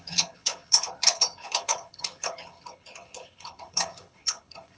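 Light metallic clicking and clinking of a spark plug box spanner being turned by hand on a generator's spark plug to screw it in, irregular at about four or five clicks a second and growing fainter near the end.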